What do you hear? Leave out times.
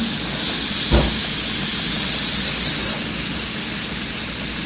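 An L.O.L. Surprise Pearl fizzing ball dissolving in a bowl of water, giving a steady fizzing hiss.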